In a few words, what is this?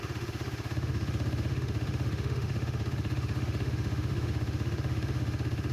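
motorcycle engine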